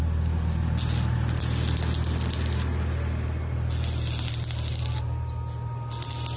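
Stick welding arc crackling and sizzling in three runs of one to two seconds each, after a brief spark of an arc strike about a third of half a second in, as the electrode welds a square steel post. A steady low hum runs underneath.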